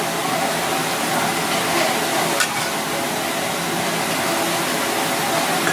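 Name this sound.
aluminium foil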